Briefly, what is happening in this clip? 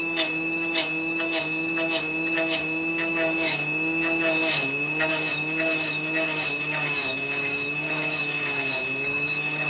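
Table saw running steadily under a round tenon cutter.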